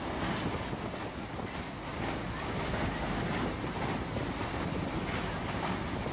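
Miniature railway train running through a tunnel, heard from inside a passenger carriage: a steady rumble and clatter of wheels on the rails, with a couple of faint, brief high squeals.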